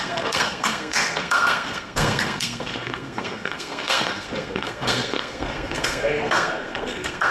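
Repeated sharp hand slaps from high-fives and handshakes at irregular intervals, mixed with footsteps on a hard floor and short voiced greetings.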